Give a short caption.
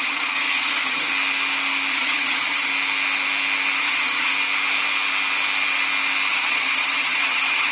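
Dremel rotary tool running steadily at 15,000 RPM with a 1/8-inch 60° V-bit, thread milling an M4 thread into a beech spigot: a steady hum with a high whine and hiss.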